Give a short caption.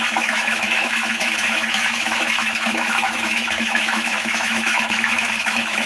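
A stream of water pouring into standing water, splashing steadily and continuously without a break.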